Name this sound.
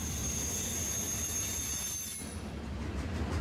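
freight train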